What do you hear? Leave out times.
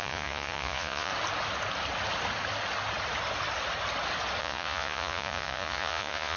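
Steady rush of a flowing river.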